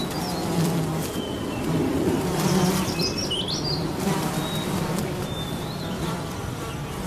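Flies buzzing around a roadkill badger carcass, the drone swelling and fading as they move. A few short bird chirps about two and a half seconds in.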